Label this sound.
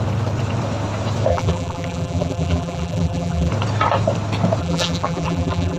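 boiling soup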